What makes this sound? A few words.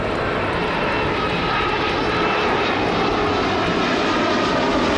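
jet engine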